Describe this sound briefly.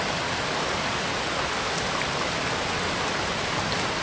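Steady rain falling, an even hiss of rain with a few scattered drop ticks, from a rain-and-thunder ambience recording laid over the video.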